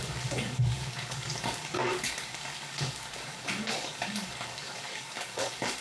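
Liver frying in a pan and sizzling steadily, with a few sharp knocks and clatters from the kitchen. The loudest knock comes about one and a half seconds in.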